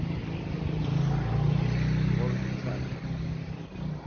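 A motor vehicle's engine running close by, growing louder to a peak around the middle and then fading: a vehicle passing.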